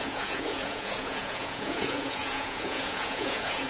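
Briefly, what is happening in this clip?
Ground onion paste frying in hot oil in a large metal pot, sizzling steadily.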